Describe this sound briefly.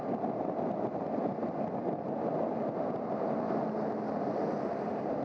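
Steady wind rush buffeting the microphone of a motorcycle riding at speed, with engine and road noise blended underneath.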